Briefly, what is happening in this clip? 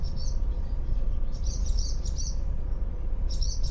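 Barn swallows giving bursts of rapid, high alarm chirps over and over, mobbing a cat resting beneath their nest of chicks.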